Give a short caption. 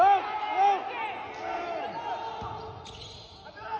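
Basketball shoes squeaking in short bursts on a hardwood gym floor, with a ball bouncing, during a game.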